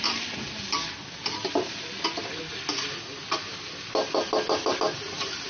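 Metal spatula stirring and scraping food frying in a wok over a wood fire, with a steady sizzle under it. About four seconds in comes a quick run of about six sharp taps of the spatula against the wok.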